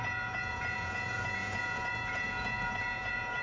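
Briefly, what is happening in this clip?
Locomotive multi-chime air horn sounding one long, steady blast.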